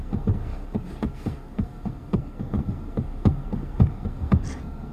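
Light irregular tapping inside a stationary car, about four taps a second, stopping about four and a half seconds in, over a faint steady hum.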